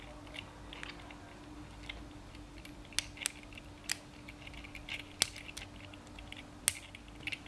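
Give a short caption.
Lock pick and tension tool working the pin-tumbler keyway of a Titan K padlock that has security pins: irregular sharp metallic clicks and short scraping rasps as the pick works the pins.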